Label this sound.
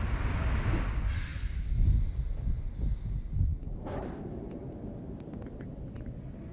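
room ambience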